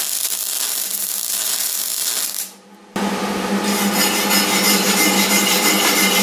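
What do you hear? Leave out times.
MIG welding arc running steadily while a bead is laid in a lowercase-e weave, with a steady hum underneath.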